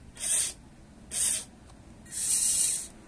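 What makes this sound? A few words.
toy motor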